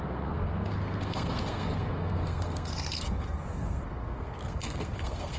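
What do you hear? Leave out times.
Shallow river water rushing and lapping close to the microphone, broken by a few sharp splashes as a hooked brown trout thrashes at the surface.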